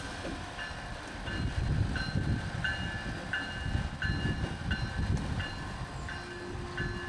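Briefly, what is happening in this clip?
Ultra-low-emissions diesel genset switcher locomotive rolling slowly past, its engines running and wheels rumbling on the rail.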